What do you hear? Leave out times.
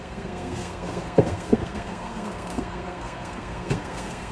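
Indoor room tone with a steady low hum, broken by a few light knocks and clicks.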